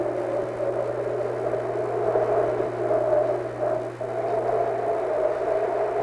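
A steady, low rushing drone with a constant hum beneath it, dipping briefly about four seconds in.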